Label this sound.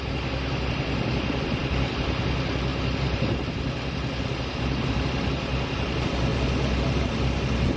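truck engine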